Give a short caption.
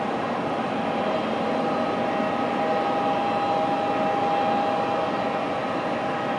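Boeing 777's GE90 turbofan engines at taxi power.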